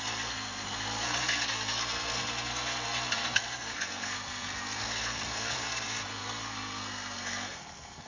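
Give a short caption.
Honda FG110 mini tiller's 25 cc four-stroke engine running at high throttle while its tines dig into soil, the engine speed dipping and wavering under the load.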